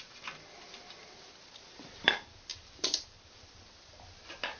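A handful of short, sharp metallic clinks and knocks of a hand tool against the motorcycle's exhaust clamp bolts and pipes, the loudest a little over two seconds in.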